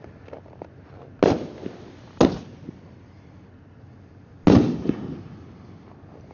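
Dominator Fireworks Mammoth Peony, a 2.25-inch firework cake, firing its shots: three sharp bangs, the first two a second apart and the third about two seconds later, each followed by a short echoing tail.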